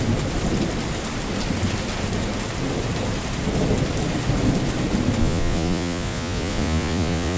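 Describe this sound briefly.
Steady rain falling onto a wet surface: a dense, even hiss of many drops.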